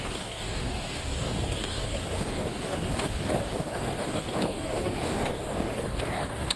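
Wind buffeting the microphone over the rush of water along the hull of a heeled sailboat under way, a steady loud roar of noise. A few sharp clicks near the end.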